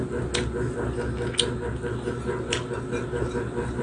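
Sounds of a person eating rice by hand: three sharp clicks about a second apart, over a steady low hum.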